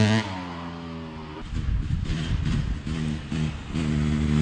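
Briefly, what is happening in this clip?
2015 KTM 250 SX's single-cylinder two-stroke engine, running on a newly fitted Lectron carburetor, revving as the dirt bike is ridden, its pitch rising and falling with the throttle.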